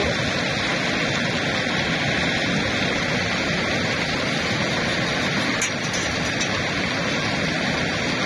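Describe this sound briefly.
Water rushing steadily over a weir spillway, an even noise of pouring white water.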